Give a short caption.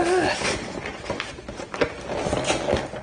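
Cardboard packaging being handled and opened: a run of taps, clicks and rustles.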